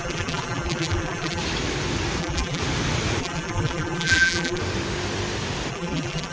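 Motorbikes and a small truck driving through floodwater on a street: a steady low rumble of engines and moving water, with two brief high-pitched beeps, one about halfway through and one near the end.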